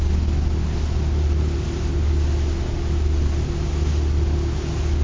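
Ocean Yachts 48's inboard diesel engines running under way at speed, a steady low drone, with rushing water from the wake and wind on the microphone.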